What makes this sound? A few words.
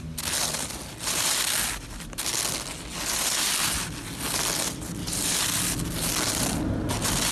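cat toy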